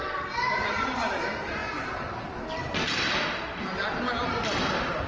cologne, mainzer str, school ground, gymhall
in the afternoon, open gym for kids
soundmap nrw: social ambiences/ listen to the people in & outdoor topographic field recordings
mainzer strasse. school ground, 4 August 2009, ~15:00